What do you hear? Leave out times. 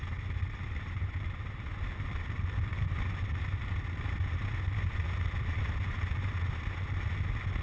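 Suzuki Boulevard C50's 805 cc V-twin engine running steadily at cruising speed, with wind rushing over the helmet camera.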